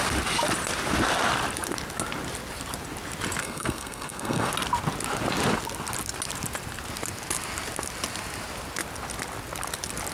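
Rustling of canvas and wool as a pack and blanket are handled and shifted on a bed of evergreen boughs, with scattered sharp clicks and snaps throughout, the loudest about a second in.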